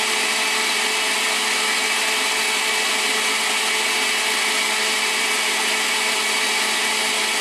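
Countertop blender running steadily, puréeing chiles and a tomato with water into green salsa.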